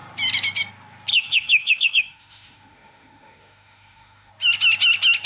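A caged cucak ijo (green leafbird) singing fast trilled phrases. There is a short burst near the start, then a run of six quick down-slurred notes. After a pause comes a long, rapid rolling run of repeated notes near the end.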